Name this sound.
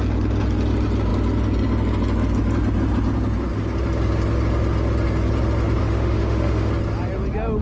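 race car engine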